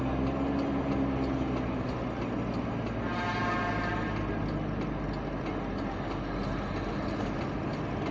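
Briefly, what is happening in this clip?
Car engine and road noise heard inside the cabin of a moving car.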